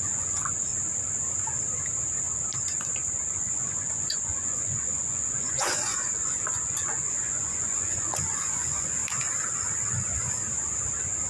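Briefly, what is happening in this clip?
Small splashes and faint ticks at the water's edge while fishing with a spinning rod.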